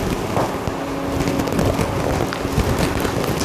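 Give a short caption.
Rustling and crackling of a tussar georgette Banarasi silk sari being handled, with scattered small clicks.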